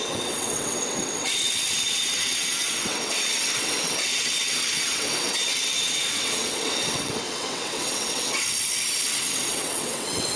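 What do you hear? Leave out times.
Deutsche Bahn passenger train rolling slowly past, its wheels squealing in several high, shifting tones over a steady rumble.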